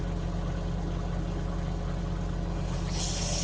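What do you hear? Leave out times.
Playback of a muffled covert phone recording.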